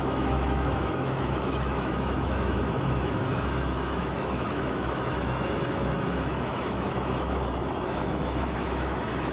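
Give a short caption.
A freight train of open hopper wagons passing close by at speed: a loud, steady rumble of the wagons and their wheels on the rails.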